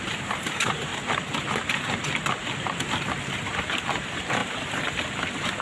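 Fish sizzling on a grill over an open fire, with many irregular crackles and pops over a steady hiss, and banana leaves rustling as a hand moves them over the fish.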